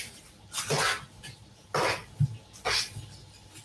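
A utensil scraping and knocking against a metal baking tray while roasted cauliflower is chopped up and turned over: a series of short, sharp scrapes, about five in a few seconds.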